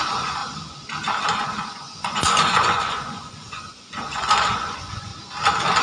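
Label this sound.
myna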